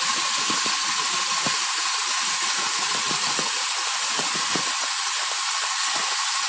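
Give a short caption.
Horizontal band sawmill blade running through a large green ironwood log: a steady high-pitched whine over a hiss.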